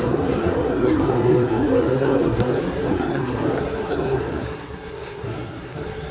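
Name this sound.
ambient rumble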